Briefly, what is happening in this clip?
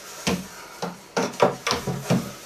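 Wooden cabinet panels knocking and clunking as the cabinet is handled and fitted together: a string of irregular short bumps, some in quick clusters.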